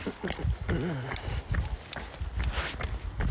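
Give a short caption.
Footsteps and phone-handling noise: irregular sharp clicks and soft low thumps, as of someone walking with a phone held close to the microphone.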